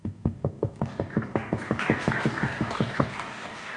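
Audience applauding: a quick, regular run of sharp claps close to the microphone, joined about one and a half seconds in by many hands clapping together. The claps thin out near the end.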